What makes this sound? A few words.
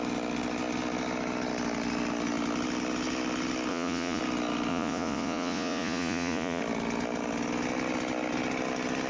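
chainsaw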